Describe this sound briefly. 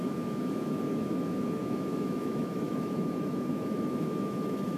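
Steady cabin noise of a CRJ1000 jet airliner in flight.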